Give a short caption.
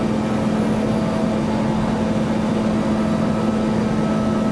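CNC machining centre milling solid metal: a steady spindle and cutter hum with a few higher whining tones over a hiss of coolant and chips.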